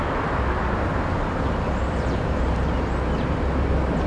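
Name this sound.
ambient rumble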